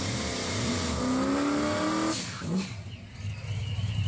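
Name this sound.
car engine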